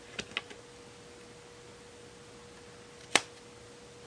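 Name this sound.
scissors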